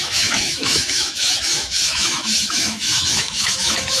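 Rottweiler puppy panting, a steady run of breathy rasps that swell and fade about twice a second.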